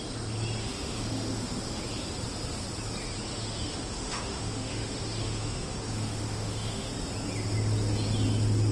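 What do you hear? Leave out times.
Outdoor ambience: a steady, unbroken high drone of insects.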